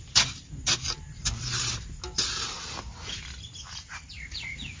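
Short-handled spade scraping and chopping into dry, crumbly soil, a string of irregular strokes as earth is loosened and scooped in a dug pit.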